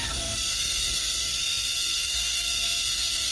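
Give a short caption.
Zip-line trolley pulleys running fast along the steel cable.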